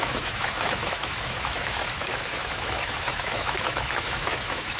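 Light rain falling on the water of a shallow ditch: a steady hiss dotted with many small drop ticks.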